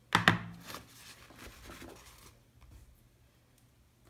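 Hand handling of cardmaking materials on a craft mat: a sharp knock about half a second in, then soft paper rustling and a few light taps that die away to quiet.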